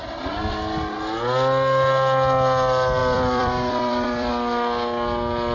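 Radio-controlled aerobatic model airplane flying overhead, its motor and propeller note changing pitch through the manoeuvres. It dips early, climbs sharply about one and a half seconds in and holds high while slowly sagging, then drops near the end.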